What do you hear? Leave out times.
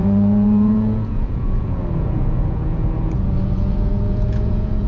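Mazda RX-8's two-rotor Renesis rotary engine. It idles.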